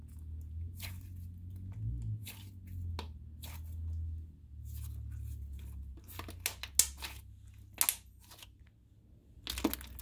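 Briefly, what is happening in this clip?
Thick clay slime with sprinkles being mixed by hand.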